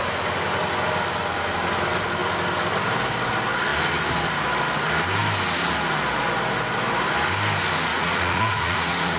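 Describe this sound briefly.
1974 BMW 2002's carburetted four-cylinder engine idling shortly after a cold start, heard up close from the engine bay.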